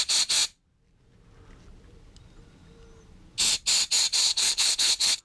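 Compressed-air blow gun fired in quick short blasts, about five a second, through the small jet passages of a lawnmower carburetor, a hissing squeal. One run of blasts stops under a second in, and another starts about three and a half seconds in and lasts nearly two seconds.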